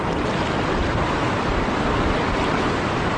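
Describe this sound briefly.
Swift, swollen river current rushing through shallow rocky rapids, heard close from an inflatable tube riding on the water: a steady, even rush with no let-up.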